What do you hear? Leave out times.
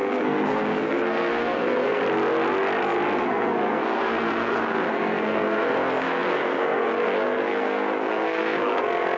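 Several racing motorcycle engines running together, their pitches slowly rising and falling against one another.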